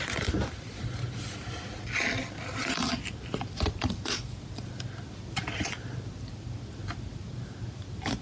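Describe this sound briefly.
A crinkly plastic wrapper and a folded paper checklist rustling and crinkling as they are handled and unfolded, in short scattered bursts with quiet gaps between.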